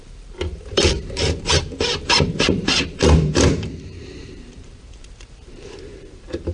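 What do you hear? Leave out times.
Wooden chair slats and frame being handled: a run of short knocks and rubbing scrapes of wood against wood.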